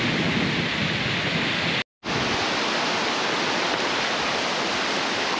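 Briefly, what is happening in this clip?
Waterfall and shallow rocky stream rushing: a steady, loud, even noise of falling and running water.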